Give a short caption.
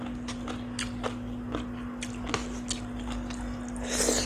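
Close-miked chewing of tam sua, a pounded salad mixed with rice noodles, eaten by hand: wet mouth sounds with many short, sharp crunching clicks.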